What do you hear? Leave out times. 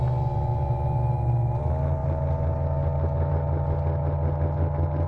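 Mercury Pro XS OptiMax two-stroke direct-injection outboard running at high speed under load, with the rush of water and spray.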